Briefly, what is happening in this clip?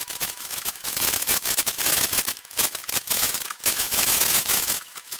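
Brown packing paper and bubble wrap being ripped off a parcel and crumpled.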